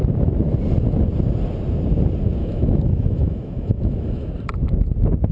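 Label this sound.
wind noise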